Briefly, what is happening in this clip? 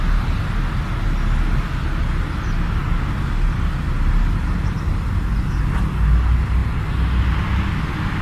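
Steady low rumble with a hiss over it, with no distinct events.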